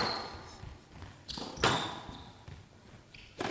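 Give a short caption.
Squash rally.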